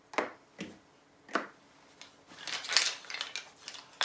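Letters being pulled off a whiteboard and put down: a few separate light clicks and clacks, then a short stretch of clatter and rustling, and one more click near the end.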